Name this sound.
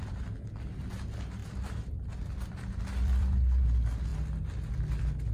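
packaging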